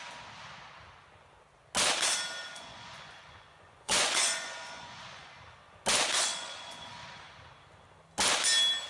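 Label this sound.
rifle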